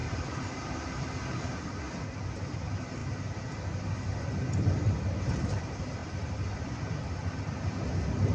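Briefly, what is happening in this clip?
Bus running at speed, heard inside its cabin: a steady, loud drone of engine and road noise.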